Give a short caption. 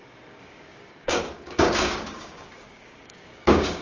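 A cat jumping up against bifold closet doors.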